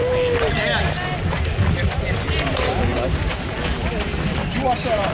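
Distant voices of players and spectators calling out across a baseball field, over a steady low wind rumble on the microphone, with a couple of sharp clicks about a half and two and a half seconds in.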